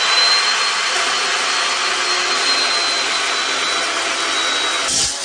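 Evolution metal-cutting chop saw running and cutting through a metal plate: a loud, steady grinding whir with a high whine that rises in pitch as the blade spins up, then holds while it cuts.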